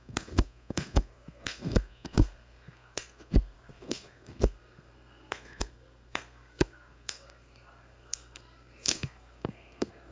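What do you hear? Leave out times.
Plastic shrink-wrap being peeled and torn off an iPhone box close to the microphone.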